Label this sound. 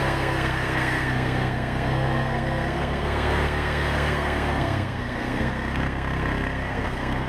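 dirt bike engine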